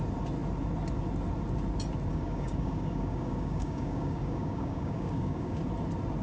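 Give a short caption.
Jet airliner cabin noise in cruise, heard from inside the cabin: a loud, steady drone of the turbofan engines and the air rushing past, with several steady hum tones running through it.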